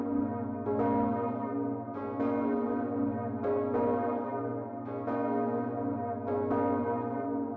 Archive recording of the two beautiful bells of the Amiens cathedral. Recorded into the tower, with an small Edirol R07. It's quite old. The bells are 4,5 and 3,6 tons.
11 April 2011, 11:00